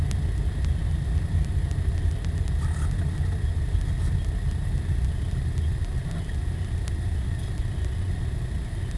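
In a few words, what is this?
car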